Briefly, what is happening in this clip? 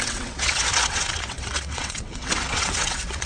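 A paper fast-food sandwich wrapper crinkling in several bursts as it is handled, with chewing between bites of a sandwich.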